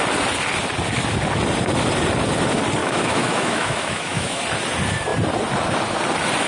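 Steady rushing noise of skiing downhill: wind buffeting the phone's microphone and skis sliding over snow.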